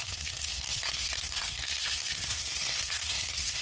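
Spatula stirring and tossing fried rice in a frying pan, an irregular run of scrapes and clicks against the pan over a steady hiss.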